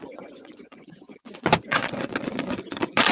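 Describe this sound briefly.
Two spells of rough scraping made of quick strokes against wood.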